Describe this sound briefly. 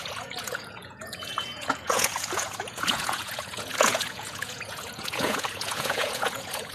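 Live fish thrashing in shallow water inside a drawn-in seine net while hands grab them out, giving irregular sharp splashes over a steady trickle and drip of water.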